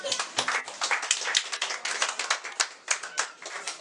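A small group clapping by hand, many irregular claps overlapping and thinning out near the end.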